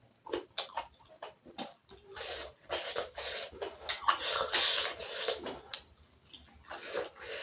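A person chewing a mouthful of pork curry and rice, heard as a quick, irregular run of mouth smacks and clicks.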